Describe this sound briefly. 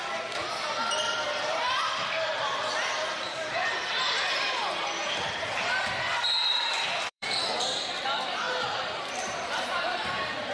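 Basketball game sounds in a large gym: a ball bouncing on the hardwood court and short high sneaker squeaks, under constant crowd and player voices.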